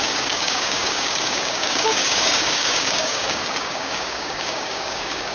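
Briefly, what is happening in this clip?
Dry bamboo leaves and twigs rustling as they are pulled and handled.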